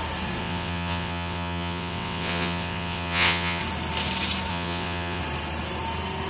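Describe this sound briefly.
Hitachi crawler excavator's diesel engine running steadily under working load, with a constant high whine. Gravel and stones clatter and knock as the bucket digs and dumps loads into a dump truck bed.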